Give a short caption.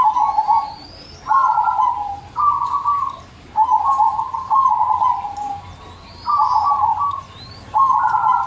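Zebra dove (merbok) cooing.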